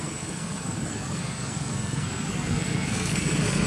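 A motor engine running, a low hum that grows louder toward the end as it comes closer.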